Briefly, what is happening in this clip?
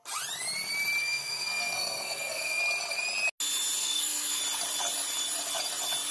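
Electric hand mixer beating eggs to a froth in a glass bowl. A click.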